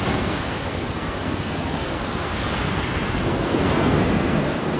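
Steady wash of ocean surf mixed with wind buffeting the microphone, swelling louder about three and a half seconds in.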